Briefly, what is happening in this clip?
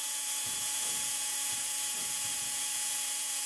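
Cordless DeWalt drill running at a steady speed, drilling a rivet hole through a metal hinge and a clear acrylic panel. The motor gives an even whine that holds one pitch throughout.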